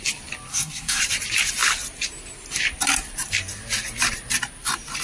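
Irregular short scrapes and rubs of wet mortar being worked against a row of stone blocks as they are bedded and jointed, with a few light clicks.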